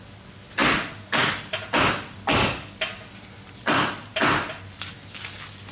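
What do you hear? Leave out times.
Heavy knocks on rotten wood wall framing as a stud is kicked and knocked loose at its foot: a dozen or so blows in uneven clusters.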